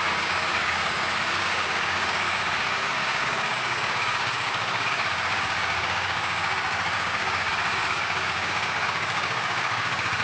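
KTM RC 390's single-cylinder engine idling steadily, a fast even pulsing exhaust beat with no revving.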